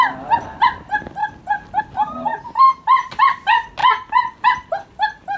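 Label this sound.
puppy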